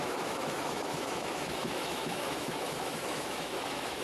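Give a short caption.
Pianola pneumatic player stack running a piano roll while detached from the piano: a steady rush of air with a quick, rain-like patter of small clicks as the vacuum-driven bellows open and close in answer to the holes in the roll.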